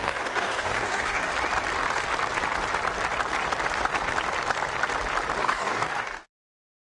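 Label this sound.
crowd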